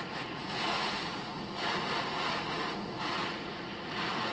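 Propane torch flame hissing steadily while it heats a battery-cable lug to keep the solder in it molten. The hiss swells louder four times.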